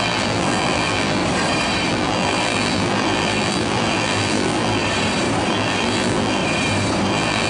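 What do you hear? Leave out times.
Freight train of tank cars rolling past, with steel wheels running over the rails in a steady, continuous din.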